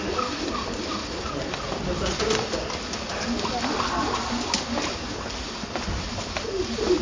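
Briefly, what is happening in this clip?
Pigeon cooing, mixed with indistinct voices.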